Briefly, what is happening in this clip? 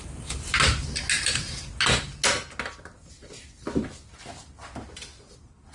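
Lug bolt covers being pulled off the bolts of an alloy wheel.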